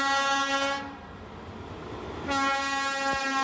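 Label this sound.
train horn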